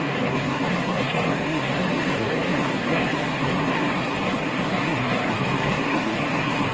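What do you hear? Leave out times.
Marine diesel generator engine running at a steady speed: a loud, even drone that does not change.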